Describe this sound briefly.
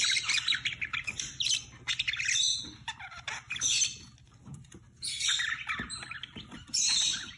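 Budgerigars chattering in a long warble of quick chirps and harsh squawks, broken by short pauses: the mating call of a budgie pair mating.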